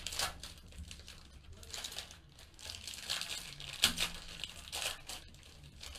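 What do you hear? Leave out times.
Foil trading-card pack wrappers crinkling and tearing as packs of Panini Select football cards are ripped open by hand, in irregular bursts of rustling.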